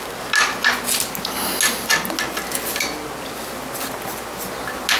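A handful of scattered light metal clinks as loosened valve cover bolts are drawn out by hand from a Kawasaki KLR 650's cylinder head and gathered up. The two loudest come about a second and a half and one and a half seconds in.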